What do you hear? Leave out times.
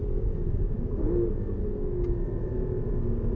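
Porsche Cayman GT4's flat-six engine at racing speed.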